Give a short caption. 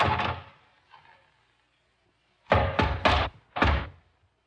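Stepladder being handled, set down and climbed.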